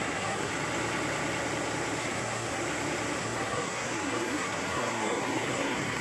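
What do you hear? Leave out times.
'Double Dollar Special' wheat thresher running steadily while threshing wheat: a loud, even mechanical din of the drum, fans and sieves that does not break, with grain and straw passing through the machine.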